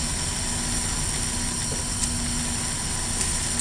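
Steady hiss of a lit Bunsen burner's gas flame, with a faint steady low hum under it.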